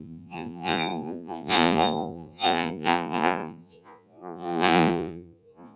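Padlock being unlocked with a key and pulled off a steel door, the lock, its shackle and the keys clanking and rattling against the metal in a string of sharp knocks. About four seconds in, a longer scraping sound as the metal door is pulled open.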